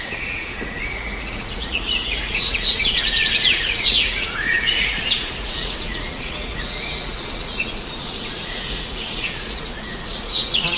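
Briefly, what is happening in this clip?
Several songbirds singing, a busy mix of short chirps and fast trilled phrases, over a steady faint outdoor hiss.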